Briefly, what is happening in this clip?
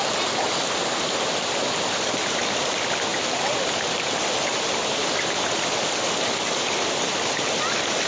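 Shallow creek water running steadily over a broad rock slab, an even rushing with no let-up.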